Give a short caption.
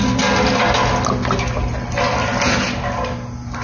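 Ink-dyed water draining in a thin stream from the bottom ball valve of a Daehyun oil-water separator and splashing into a stainless steel tray.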